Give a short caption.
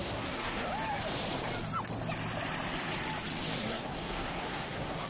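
Small waves lapping and breaking on sand at the water's edge, with a steady wash of wind.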